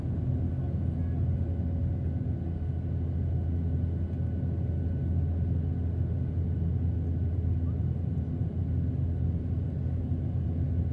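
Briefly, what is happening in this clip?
Airbus A320 taking off, heard from inside the cabin by the wing: the jet engines at takeoff power make a steady low rumble.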